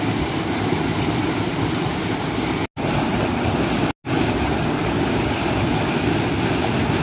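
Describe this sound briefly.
Stream water rushing steadily over a small rocky waterfall.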